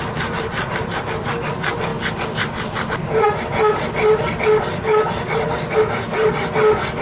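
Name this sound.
file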